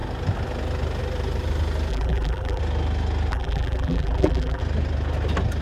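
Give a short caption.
Mercedes-Benz van idling with a steady low hum, with a few sharp clicks and knocks as its sliding side door is worked and a passenger climbs out.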